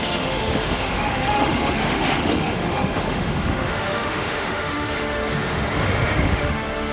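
Diesel engines of a line of semi-trucks with bottom-dump trailers running close by: a steady heavy rumble with scattered metallic knocks.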